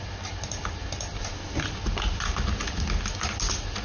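Typing on a computer keyboard: a run of quick, light key clicks, with one louder keystroke near the end.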